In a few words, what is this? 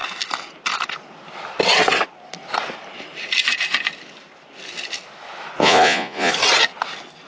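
gravel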